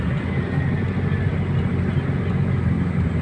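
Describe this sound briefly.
Steady low rumble of a car driving on a smooth concrete road, engine and tyre noise heard from inside the cabin.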